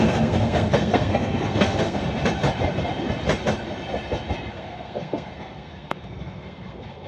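LHB passenger coaches of an express train running past, wheels clicking over the rail joints. The clatter thins out and fades steadily as the end of the train passes and draws away.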